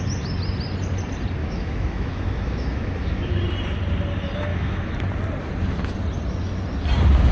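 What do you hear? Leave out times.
Open-air ambience: a steady low rumble of distant traffic.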